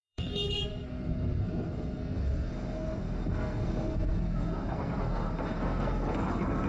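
Hydraulic excavator working: its engine and hydraulics start up suddenly after a moment of silence, with a brief horn-like tone about half a second in. The machine noise then grows steadily louder.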